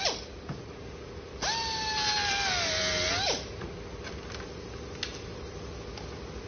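Handheld air cut-off tool cutting through the fender's wheel-arch lip, its whine winding down just after the start, then a second run of about two seconds whose pitch sags under load before it spins down.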